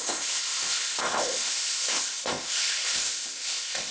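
Chopped tomatoes frying in hot oil in a pan, sizzling steadily, while a metal slotted spoon stirs them and scrapes and knocks against the pan about six times.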